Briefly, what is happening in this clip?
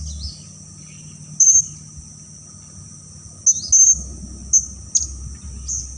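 Blue-crowned hanging parrot (serindit) calling as a decoy lure.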